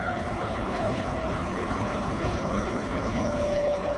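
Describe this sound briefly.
Osaka Metro 21 series subway train running, heard inside the car: a steady rumble of wheels and running noise, with a motor whine that falls slowly in pitch as the train slows.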